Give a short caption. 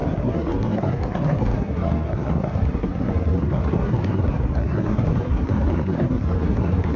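Loud, steady wind rush battering a microphone held out in the slipstream of a Gatimaan Express coach, mixed with the low rumble of the train running at high speed.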